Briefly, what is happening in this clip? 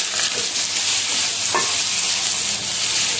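Chopped onions frying in hot oil in a kadai: a steady sizzle, with a spatula scraping and knocking against the pan now and then.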